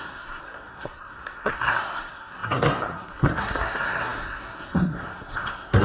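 Paintball markers firing single shots: sharp thuds spaced irregularly, roughly one a second.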